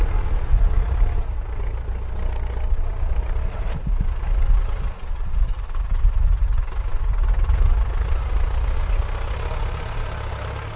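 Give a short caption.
Ford 6610 tractor's four-cylinder diesel engine running under load through a very loud exhaust pipe while ploughing.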